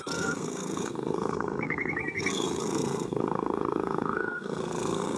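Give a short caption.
Domestic cat purring steadily in long cycles.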